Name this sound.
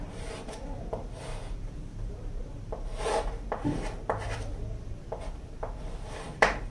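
chalk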